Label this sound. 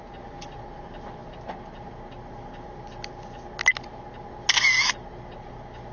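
engine brake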